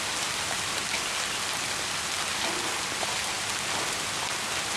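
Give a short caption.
Steady rainfall: an even, dense hiss of falling rain with scattered individual drop ticks.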